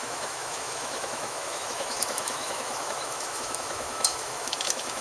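Newly lit fire of lump charcoal and oak wood chunks catching in the firebox of an Ooni Karu 12 wood-fired pizza oven: scattered crackles and pops over a steady hiss.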